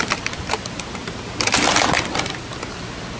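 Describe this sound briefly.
Handling noise from a leather sandal being turned over in the fingers: faint rustling and small scattered clicks.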